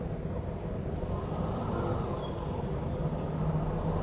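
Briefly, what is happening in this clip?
A steady low rumble of background noise.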